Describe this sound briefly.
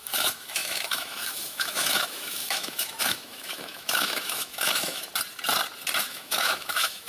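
Irregular crunching and scraping of long-handled hand tools working gravelly roadside soil, many short crunches and clicks in an uneven rhythm.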